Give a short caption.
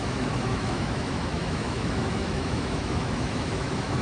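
Steady machine-shop hum.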